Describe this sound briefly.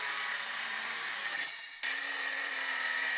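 Milwaukee cordless circular saw running and cutting through a plywood sheet, a steady loud whine.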